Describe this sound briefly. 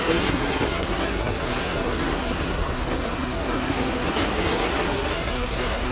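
Steady low rumble and wash of churned water from a large ro-ro car ferry moving slowly close by, with wind buffeting the microphone.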